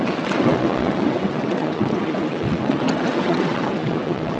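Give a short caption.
Sea water washing and splashing against rocks at the foot of a cliff, a rushing noise that swells and ebbs.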